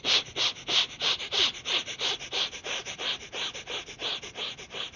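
A man doing breath of fire: rapid, shallow in-and-out breathing through the nose, short sharp hissing breaths at about three to four a second. This deliberate near-hyperventilation is a breathing technique for amping oneself up before a fight.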